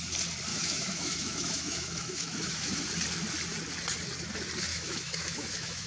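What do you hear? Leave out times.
Steady jet-engine noise from airliners running on the apron and taxiway, with wind on the microphone and a low steady hum underneath.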